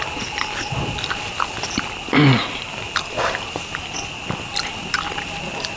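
Close-miked eating sounds of rice and dal eaten by hand: chewing, small mouth clicks and the squish of fingers mixing wet rice. One short, louder sound from the throat comes about two seconds in.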